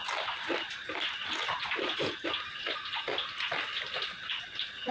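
Close, wet eating sounds: quick irregular slurps, sucks and lip smacks with chewing, from a man eating spicy cooked freshwater snails and fish by hand.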